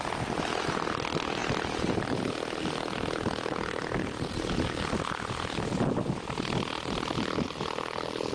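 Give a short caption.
Engine and propeller of a light aircraft running nearby, a loud steady drone.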